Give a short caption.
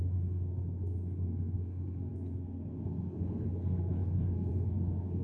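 Cabin drone of a Bombardier Q400 Dash 8 in flight: its Pratt & Whitney PW150A turboprops and six-bladed propellers give a steady deep hum over a rushing noise, heard from inside the passenger cabin.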